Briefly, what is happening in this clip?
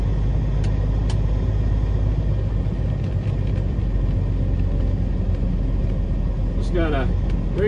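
Peterbilt 389 semi truck's diesel engine running as it creeps along at low speed, a steady low drone heard from inside the cab.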